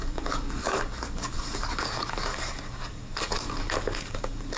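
A small black accessory box being forced open by hand. Its stiff, tight lid makes rubbing and scraping sounds, with a few sharp snaps and clicks; the loudest comes about a second in.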